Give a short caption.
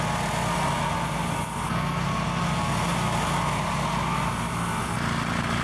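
An ATV and its homemade front-mounted mower, driven by its own small 11-horsepower engine, running steadily under load while cutting tall grass.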